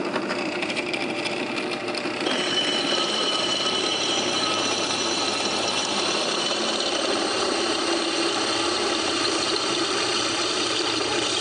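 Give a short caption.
Electric drill turning a step drill bit that cuts into a cast iron brake rotor, cleaning up the back edge of a newly drilled lug-stud hole.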